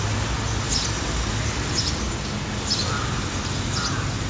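Outdoor ambience: a steady low rumble of traffic or wind on the microphone, with short high bird chirps about once a second.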